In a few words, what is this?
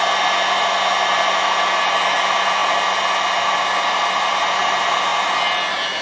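heat gun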